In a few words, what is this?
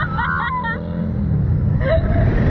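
screaming and wind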